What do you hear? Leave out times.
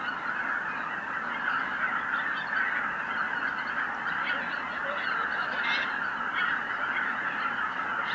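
A faint, continuous chorus of many greater white-fronted geese calling in flight, a steady babble of high yelping honks.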